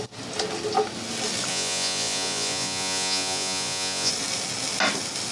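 Chopped onions sizzling in hot ghee in a non-stick pan: a faint steady hiss with a few small pops. Near the end come two sharp knocks about half a second apart, the second the loudest.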